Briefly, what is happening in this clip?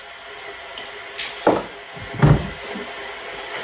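Kitchen cupboard doors opening and closing, with several knocks and clatters.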